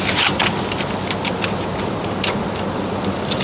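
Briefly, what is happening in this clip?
Scattered metal clicks and clinks of hand work at a rear disc brake caliper, as the caliper piston wind-back tool and brake parts are handled.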